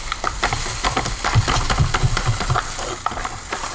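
Grape electrolyte beverage powder pouring from a foil MRE pouch into a canteen cup of water, with a hiss and many small crackles as the pouch is shaken and crinkles.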